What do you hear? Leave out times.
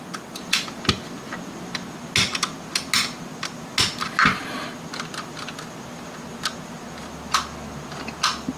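Sharp clicks from a Tokyo Marui Hi-Capa airsoft pistol frame worked by hand, the hammer being cocked and the trigger dry-fired to check its feel for friction. About a dozen clicks come at irregular intervals, some in quick pairs.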